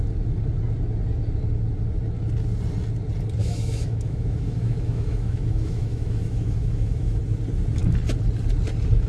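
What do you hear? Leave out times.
Steady low rumble of a car driving at low speed, with engine and road noise heard from inside the cabin.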